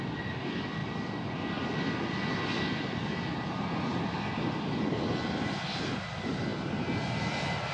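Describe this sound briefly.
Boeing 737-700's twin CFM56-7B turbofan engines spooling up to takeoff thrust.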